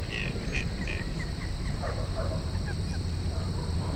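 Scattered short bird calls over a steady low rumble.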